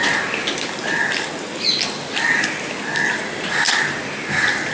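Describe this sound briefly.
Close-up eating sounds of fried hilsa fish and rice eaten by hand: wet chewing, lip smacks and sharp clicks as fingers pick flesh off the bones.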